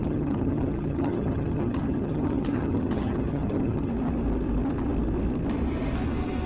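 Wind and road rumble on the microphone of a camera mounted by the front wheel of a moving mountain bike, with frequent sharp knocks and rattles from the bike rolling over pavement.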